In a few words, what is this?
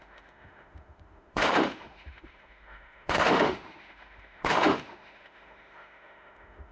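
shotgun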